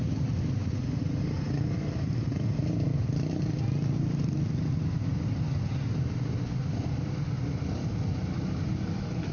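Commuter electric train running through a level crossing and away down the line, mixed with motorcycle engines idling close by as riders wait at the crossing.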